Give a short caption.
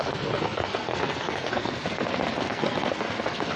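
Heavy rain pouring down steadily, a dense patter of drops.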